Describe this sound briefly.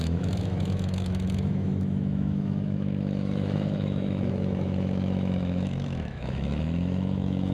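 Six-cylinder demolition derby car engines running and revving under load.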